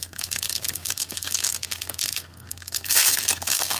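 The plastic film wrapper of an Upper Deck Victory hockey card pack being picked at and torn open by hand: continuous crinkling and crackling, loudest about three seconds in as the wrapper rips.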